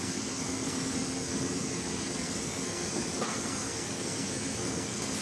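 Steady machinery hum with a low, even drone and a rush of air-like noise, with a faint short knock about three seconds in.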